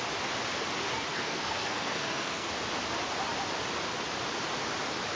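River water rushing over a rock ledge in small whitewater rapids, a steady loud rush.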